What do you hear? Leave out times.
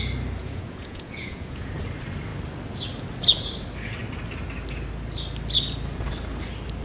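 House sparrows chirping.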